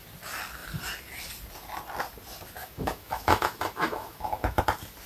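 Paper pages of a picture book being handled and pulled apart where they seem stuck together: faint rustling at first, then a run of crisp crackles and clicks from about two and a half seconds in.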